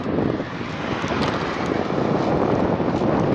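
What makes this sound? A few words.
wind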